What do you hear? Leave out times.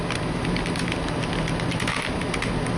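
A Rubik's Cube being twisted quickly by hand: a rapid, irregular run of plastic clicks and clacks as its layers turn, with a few louder clacks among them.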